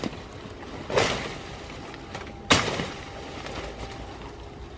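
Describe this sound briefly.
Bamboo leaves and dry stems rustling heavily as they are pushed and pulled aside.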